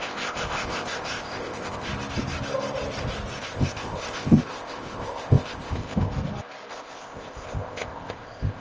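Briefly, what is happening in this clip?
A sponge scrubbing an old machete's wet steel blade in rapid back-and-forth rubbing strokes.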